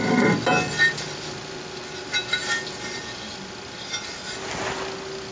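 A few light metallic clinks and knocks as a cast metal sander table is handled against the band sander's frame, the strongest about half a second to a second in with a short ring after, then a few quieter clicks.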